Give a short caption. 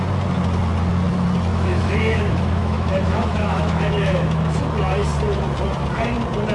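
Heavy military diesel engines straining at full load in a tug of war: a steady, deep drone that starts suddenly. Black smoke is pouring from the eight-wheeled truck. Voices call out over it a few times.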